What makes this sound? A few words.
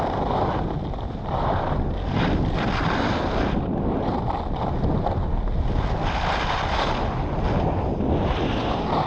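wind, skis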